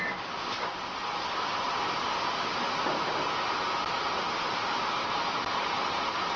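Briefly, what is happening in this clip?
Steady, loud rushing din of forge-shop machinery in a shovel plant where red-hot steel is being worked.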